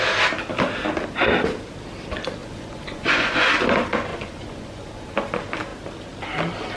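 A rubber party balloon being blown up by mouth: a few puffs of breath into it, with soft handling of the balloon between them.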